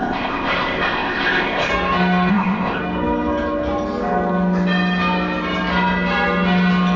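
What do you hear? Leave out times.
A ring of church bells in full-circle change ringing, half-muffled: each bell's clapper is muffled on one side, so every other stroke sounds dull. Rows of bells strike in steadily changing order, the way bells are rung for mourning or remembrance.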